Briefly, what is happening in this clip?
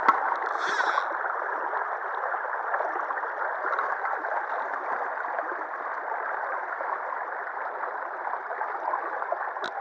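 Steady rush of river water pouring over and around a concrete ledge.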